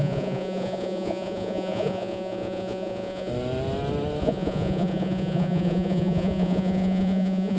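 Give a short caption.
Racing kart engine heard from on board, held at high revs at full throttle.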